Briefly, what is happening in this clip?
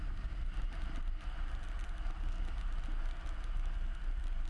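Wind buffeting a pole-mounted GoPro Hero 3's microphone with a constant low rumble while riding down a snowy run, and swells of hissing scrape from snow sliding under the rider.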